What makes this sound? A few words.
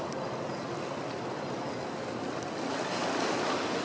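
waves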